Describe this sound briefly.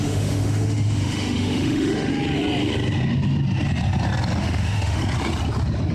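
Motorcycles riding past one after another, their engines running and revving as each goes by, in a continuous stream with no break.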